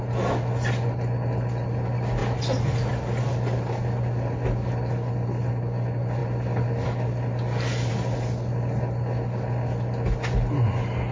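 A cardboard shipping box being unpacked by hand: soft rustling and scraping of cardboard and paper as a styrofoam fish-shipping cooler comes out of it. A few louder knocks come near the end, over a steady low hum.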